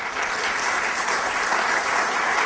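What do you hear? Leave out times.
Audience applauding: a short quiet pause.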